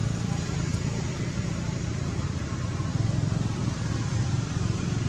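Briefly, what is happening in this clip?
Steady low rumble of background noise, engine-like, with no clear animal calls.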